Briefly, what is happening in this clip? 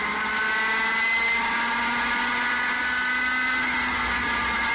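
60 cc two-stroke kart engine at full racing revs, heard onboard.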